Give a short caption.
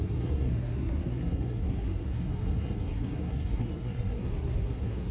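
Steady low outdoor rumble.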